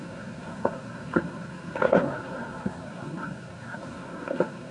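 Knife cutting raw chicken into pieces by hand: a handful of sharp knocks and clicks, the loudest about two seconds in.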